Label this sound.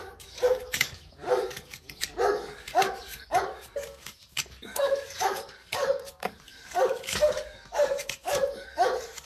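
dog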